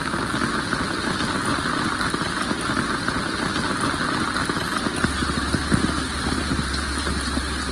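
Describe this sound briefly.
Heavy rain falling steadily, a dense patter of drops hitting the ground and nearby surfaces.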